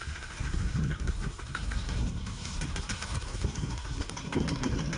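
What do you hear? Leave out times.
A Mahindra Yuvraj 215 tractor's single-cylinder diesel engine running.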